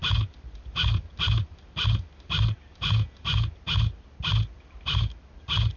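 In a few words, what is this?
airsoft gun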